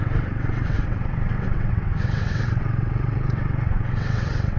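Royal Enfield Himalayan 450's single-cylinder engine running steadily as the bike is ridden off-road, with two short rushes of noise about two and four seconds in.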